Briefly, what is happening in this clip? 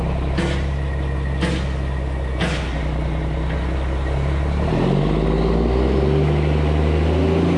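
Mack truck's diesel engine pulling away under load, hauling an excavator on its trailer. The engine note drops and climbs again several times as it works up through the gears.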